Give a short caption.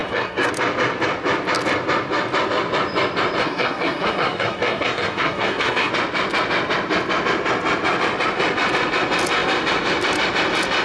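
Steam locomotive hauling a freight train under hard load.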